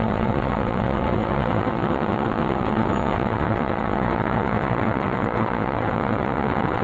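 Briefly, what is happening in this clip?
Engine of an open-cab vintage fire truck running steadily with a constant low hum, heard from inside the open cab as it rolls slowly.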